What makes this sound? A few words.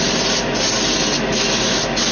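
airbrush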